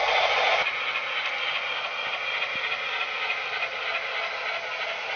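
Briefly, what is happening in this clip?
Three-rail O gauge model freight train rolling over garden track, its metal wheels clattering over the rails and rail joints.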